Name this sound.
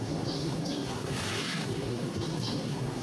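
chirps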